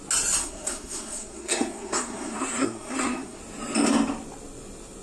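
Steel kitchen utensils clinking and knocking: a spoon against a small steel cup and a small pan. There are about six separate clinks, the loudest about three and a half seconds in.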